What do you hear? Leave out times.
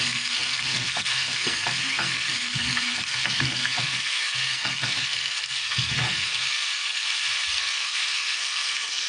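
Diced onions sizzling steadily in hot oil in a nonstick pot, with the scraping strokes of a silicone spatula stirring them: the onions are being sautéed until soft.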